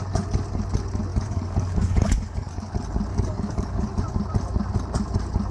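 Lister D single-cylinder stationary engine running at a steady chug, belt-driving a small water pump, with one sharp click a little past two seconds in.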